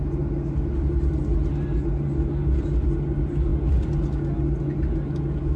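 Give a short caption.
Cabin noise inside a Boeing 737-900ER taxiing on the ground: its CFM56-7B engines at idle give a steady low rumble and hum.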